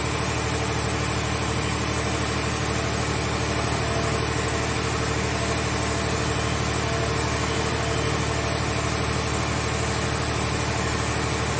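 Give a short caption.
Scrap car shell baler's power unit (engine and hydraulic pump) running steadily, a constant low hum with no change in speed.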